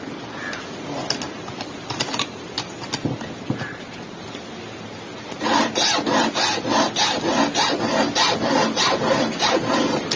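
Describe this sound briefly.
Round file rasping across the cutters of a chainsaw chain in quick, repeated strokes: the chain teeth being hand-sharpened.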